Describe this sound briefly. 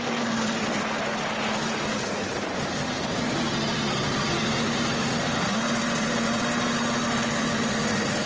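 Snowmobile engine running steadily while under way, its pitch dipping and coming back up several times with the throttle, over a constant rushing noise.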